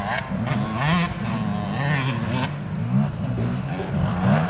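Motocross bike engines revving, their pitch rising and falling again and again as the throttle opens and closes.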